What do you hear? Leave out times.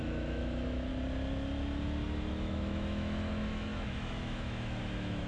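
Triumph Tiger 900 Rally Pro's three-cylinder engine under way, its pitch rising and falling with throttle and gear changes, over steady wind rush.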